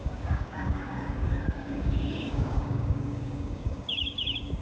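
Wind buffeting the microphone and road rumble from a moving bicycle, with a steady low hum through the middle. Near the end, a bird's quick series of three or four high, falling chirps stands out loudest.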